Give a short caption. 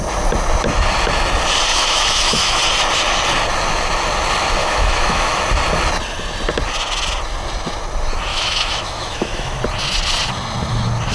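Small handheld butane torch heating polyethylene for plastic welding: a few sharp clicks.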